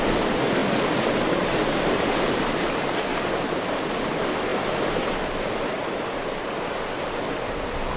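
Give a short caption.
Small sea waves washing in on a stony beach.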